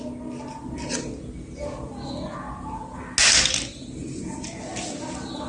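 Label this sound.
spinning toy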